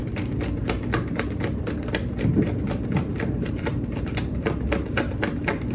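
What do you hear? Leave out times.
A tarot deck being shuffled by hand.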